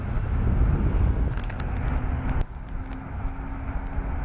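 Low, steady rumble of road traffic, with a few sharp clicks about two seconds in and a faint steady hum in the second half.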